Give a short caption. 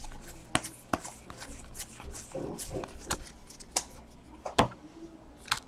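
Stiff chrome trading cards clicking and sliding against each other as a stack is flipped through by hand.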